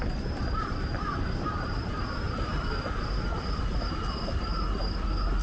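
City street ambience near a busy station: a low rumble of traffic that grows louder near the end, a high tone pulsing evenly all the way through, and some scattered warbling chirps.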